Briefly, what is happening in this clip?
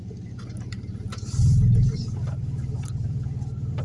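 Steady low rumble of a car's engine and tyres heard from inside the cabin while driving slowly.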